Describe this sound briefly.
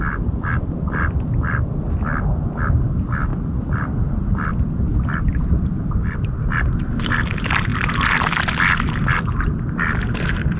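Mallard ducks quacking.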